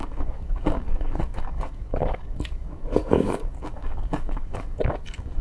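Close-up mouth sounds of eating malatang: crunchy chewing of bean sprouts and noodles, with a couple of slurps from a spoon about two and three seconds in.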